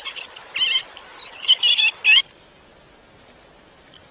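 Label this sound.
monkey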